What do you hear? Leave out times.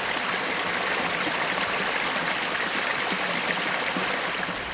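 Steady rushing of a woodland stream, with faint high chirps now and then.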